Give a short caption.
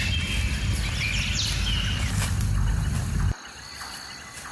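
Rainforest ambience: birds chirping in repeated short clusters of high calls.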